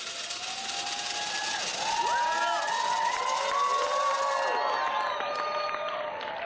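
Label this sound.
gumballs pouring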